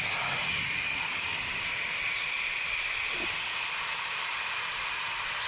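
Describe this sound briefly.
Water spraying steadily from a garden hose nozzle on its shower setting onto large leaves and foliage, a steady hiss.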